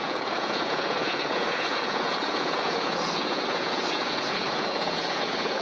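Black Hawk helicopter hovering low, its rotor blades beating in a loud, steady, rapid chop.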